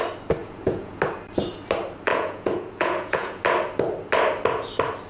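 An aluminium baking tray full of cake batter is rapped down on a stone countertop over and over, about three sharp knocks a second, to bring air bubbles out of the batter.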